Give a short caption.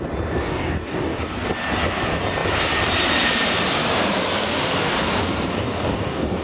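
Airbus A320-family twin-jet airliner on final approach passing low overhead.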